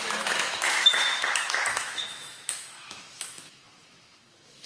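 Table tennis ball clicking sharply off the bats and the table in a rally, with short high shoe squeaks on the sports-hall floor in the first couple of seconds, then a few single ball clicks spaced well apart.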